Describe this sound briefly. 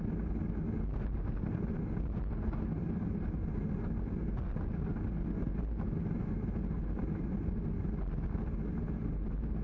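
Steady low rumble of a jet airliner's engines at taxi power, heard from inside the cabin by the window.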